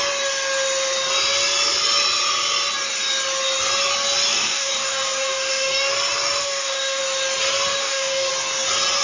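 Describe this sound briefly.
Cordless handheld vacuum cleaner running steadily: a high motor whine that wavers slightly in pitch, over the rush of air through its nozzle.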